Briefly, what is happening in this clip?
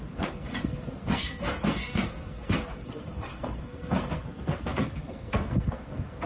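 Train wheels clattering over rail joints and points.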